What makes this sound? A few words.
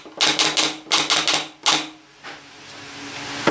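nail gun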